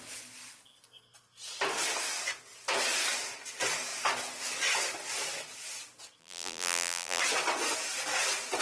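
Gritty scraping and rustling of clay oil-absorbent granules (Speedy Dry) being scooped and rubbed by a gloved hand against the steel walls of a cut-open heating oil tank, soaking up the leftover oil sludge. It comes in several long strokes, with a quieter pause early on.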